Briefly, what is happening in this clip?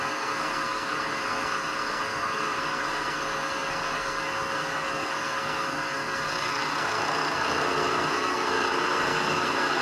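Milling machine spindle running at 1850 RPM with a homemade dovetail cutter milling a brass part under hand feed.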